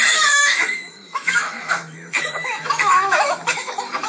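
Toddlers laughing in a string of high-pitched bursts, with a loud burst at the start.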